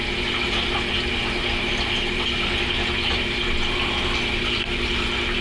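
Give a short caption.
Steady motor hum and whir of aquarium pump equipment.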